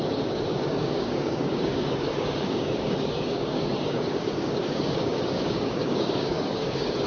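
Steady wind and rain noise of a car being driven in the rain: an even low rush with a higher hiss on top, without breaks.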